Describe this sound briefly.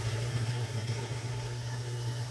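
Belt grinder running with a steady hiss and whine as a knife handle is sanded against the belt.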